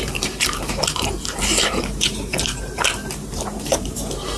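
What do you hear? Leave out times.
Close-miked mukbang eating: two people chewing maize dhido and chicken curry eaten by hand, with wet chewing and many sharp mouth clicks and smacks throughout.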